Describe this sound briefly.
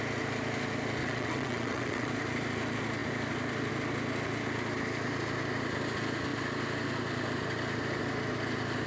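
Small petrol engine running steadily at constant speed, driving the rollers of a sugarcane juice press.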